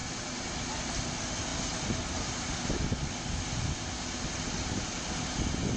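Truck-mounted borewell drilling rig and its air compressor running steadily, a loud, even machine drone with a faint steady hum.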